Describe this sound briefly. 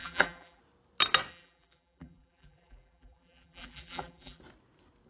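A chef's knife cutting through pomegranate rind on a wooden cutting board.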